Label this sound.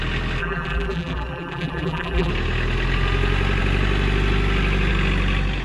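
tractor engine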